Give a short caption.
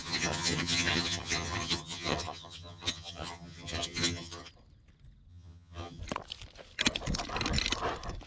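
Dry grass rustling and scraping against a dog's collar-mounted camera as the dog pushes and noses through it, in three long stretches of dense crackling broken by brief pauses.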